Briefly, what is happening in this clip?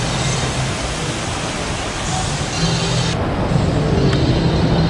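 Steady rushing background noise of a large indoor shopping mall, with a low droning hum underneath.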